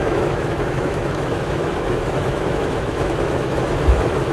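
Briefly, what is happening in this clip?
Heavy thunderstorm rain drumming steadily on a car's roof and windows, heard from inside the car, with a low rumble underneath.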